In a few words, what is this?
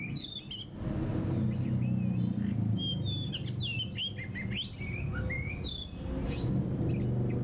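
magpie-robin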